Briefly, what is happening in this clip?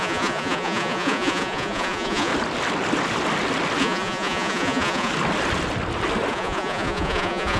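Fast river current rushing steadily, an even noise of flowing water.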